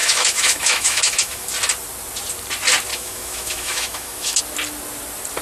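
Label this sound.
clicks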